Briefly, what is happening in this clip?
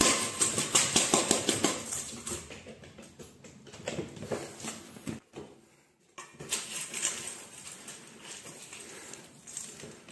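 Dry cat food clattering and crunching in a stainless steel bowl as a cat eats from it: rapid runs of small clicks.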